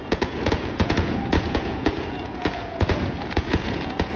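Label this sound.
firecrackers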